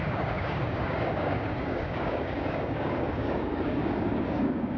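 Qatar Airways Airbus A330-300's twin jet engines at takeoff thrust as the airliner lifts off and climbs out: a loud, steady rumbling roar. Partway through, a hum within it slowly drops lower in pitch as the plane moves away.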